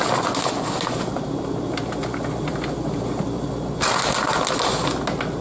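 Plastic bag of shredded mozzarella crinkling as it is shaken and handled, in two bursts of rustling: one at the start lasting about a second and a half, another about four seconds in.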